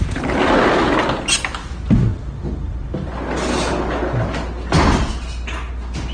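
A sliding glass patio door rolling along its track, with clicks and knocks from the frame. There is a sharper thump about four and a half seconds in.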